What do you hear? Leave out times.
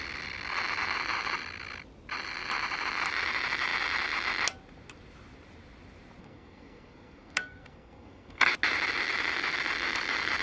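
Vega RP-240 portable radio's loudspeaker giving a hiss of static with no station. The hiss cuts out abruptly and comes back several times as the push-button switches are worked, with a couple of sharp clicks while it is off.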